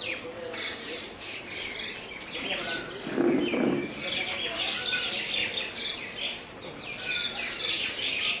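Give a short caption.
Birds chirping and calling in short, quick notes, scattered throughout as they gather at scattered food.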